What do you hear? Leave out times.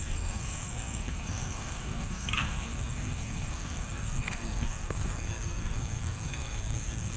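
A steady, high-pitched insect chorus drones without a break.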